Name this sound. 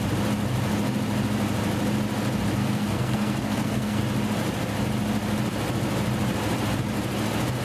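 car engine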